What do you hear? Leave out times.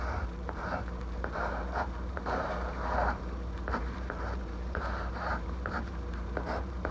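Pencil drawing on a canvas board: faint, short scratching strokes as the lines are gone over again, one after another, with light ticks between them.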